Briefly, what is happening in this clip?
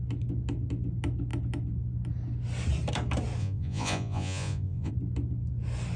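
Sony TC-K65 cassette deck's transport keys and cassette door clicking under a hand, irregular sharp clicks with a few short soft rustles, over a steady low hum. No motor runs: the capstan is not turning.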